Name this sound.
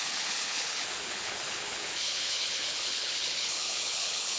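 grain pouring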